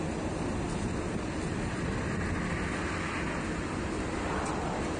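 Cabin noise inside a LiAZ 6213.22 articulated city bus: the diesel engine hums steadily under road and ventilation noise, with a swell of hiss about two to three seconds in.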